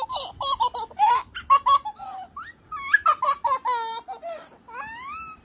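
A toddler laughing hard in quick high-pitched bursts, breaking into squealing glides near the end.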